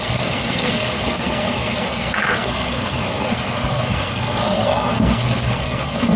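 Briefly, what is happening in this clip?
Thick turnip and chicken curry simmering in a wok with a steady sizzle.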